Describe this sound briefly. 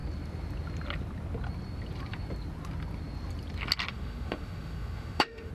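Spirit poured from a large bottle over ice in a tall glass, with faint ice clicks, over a steady low rumble.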